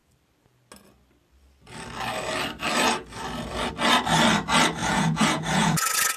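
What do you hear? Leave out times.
A metal file scraping across the steel blade of an old draw knife clamped in a vise, in steady repeated strokes with a few short breaks.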